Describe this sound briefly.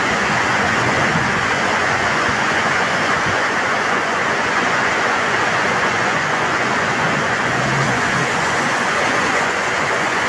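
Torrential downpour: heavy rain falling on the road and surrounding surfaces, a loud, steady hiss that holds unchanged throughout.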